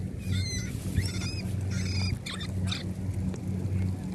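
Rats squealing in a string of short, high squeaks through the first three seconds, over the steady low hum of a running boat engine.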